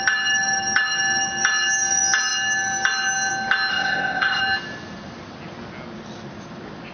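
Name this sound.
train bell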